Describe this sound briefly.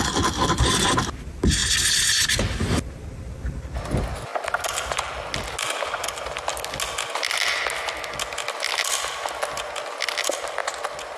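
Pens scribbling loops on paper.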